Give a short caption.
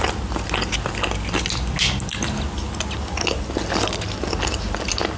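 A person chewing a mouthful of sushi roll: irregular wet clicks and soft crunches of the mouth.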